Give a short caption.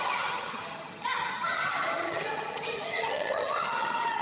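Children's voices calling and chattering in a large gym hall, over thuds of hands and feet on the floor and mats as they crawl and run.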